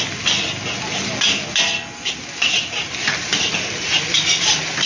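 A long-handled steel spatula scraping and clanking against a large iron wok as fried rice is tossed and stirred. Sharp metallic clanks come at irregular intervals over a steady hiss.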